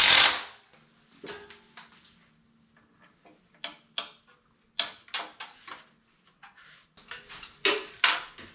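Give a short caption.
Workshop sounds of hand tools and engine parts being handled during tractor reassembly: an irregular run of clinks, knocks and clicks.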